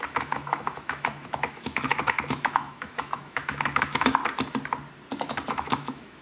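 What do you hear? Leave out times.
Fast, continuous typing on an ABKO Hacker KN01 tenkeyless keyboard with 45 g electrostatic capacitive (무접점) switches and Cherry-style stabilisers. The keystrokes have a soft, bubbly (보글보글) sound, with a few short pauses.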